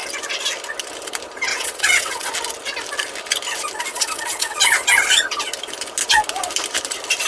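Foam-board 3D puzzle pieces being pressed and slotted together by hand: scattered clicks and crackles with short squeaks, loudest about two seconds in and again between four and five seconds in.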